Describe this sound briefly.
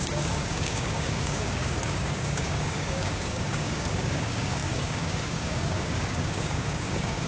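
Steady low background rumble with a few faint clicks.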